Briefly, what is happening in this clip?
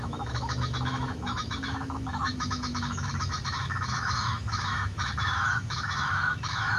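White-breasted waterhen (ruak-ruak) calling: harsh, croaking notes repeated rapidly and without a break.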